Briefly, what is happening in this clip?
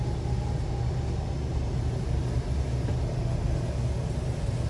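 Cabin noise inside a Taiwan High Speed Rail 700T train running into a station: a steady deep rumble from the running gear with a faint steady hum above it.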